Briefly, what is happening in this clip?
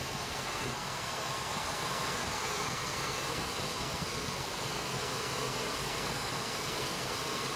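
Ford 5.4 L Triton gasoline V8 idling steadily and running quietly, heard from beneath the truck.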